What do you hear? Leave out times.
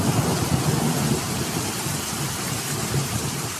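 Storm sound: a long, low rumble of thunder over a steady hiss like heavy rain. It starts suddenly and slowly dies away.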